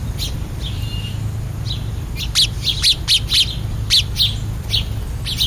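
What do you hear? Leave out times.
House sparrows chirping, short chirps in quick runs throughout.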